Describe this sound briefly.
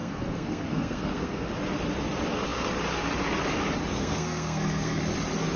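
Steady rush of wind over the microphone from a moving ride, mixed with the engines and tyres of road traffic.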